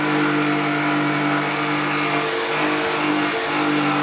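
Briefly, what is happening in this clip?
Corded Black & Decker jigsaw cutting a handle opening through the top panel of a speaker box.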